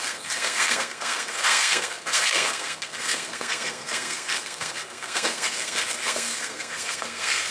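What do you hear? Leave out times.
Torn toilet paper scrunched and rustled under a bare foot.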